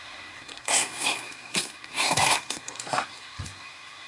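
A thin metal blade slitting the plastic wrap and tape along the edge of a cardboard parcel: several short, irregular scratchy rasps and crackles of film and cardboard, with a soft knock of the box near the end.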